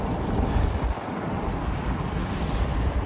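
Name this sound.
wind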